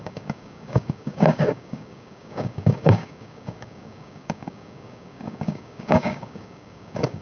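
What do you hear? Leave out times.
Hand embroidery work: a few soft, irregular taps and clicks of needle and thread handled at the fabric in an embroidery hoop.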